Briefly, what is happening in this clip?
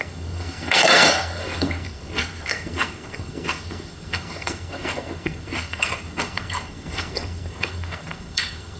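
Steak knife and fork clinking and scraping on a plate while a steak is eaten, with scattered light clicks and chewing.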